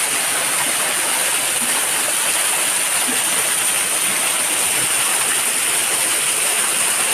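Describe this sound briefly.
Waterfall rushing: a loud, steady noise of falling water with no breaks, with a steady high-pitched whine over it.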